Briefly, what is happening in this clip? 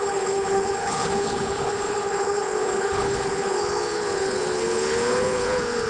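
GT 250 racing quadcopter's electric motors and propellers whining at a high, even pitch.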